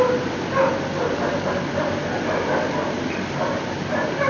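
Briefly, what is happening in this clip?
Many shelter dogs barking and yipping over one another in a kennel block, a continuous dense din with no single bark standing out.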